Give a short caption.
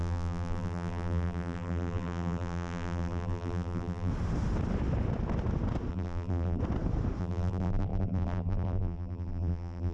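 Heavy wind rush over the microphone on the outside of a Pipistrel Virus SW 100 light aircraft coming in to land.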